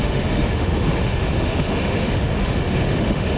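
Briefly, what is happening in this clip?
Steel wheels of a railway wagon rolling on the rail, heard close up beside the wheel: a steady, loud metallic rolling noise.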